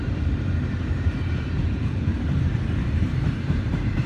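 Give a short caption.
Double-stack container freight train rolling past at close range: a steady, low rumble of its cars and wheels on the rails.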